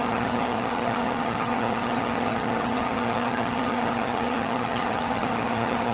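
Steady background hum and hiss with a constant low tone and its overtones, unchanging throughout.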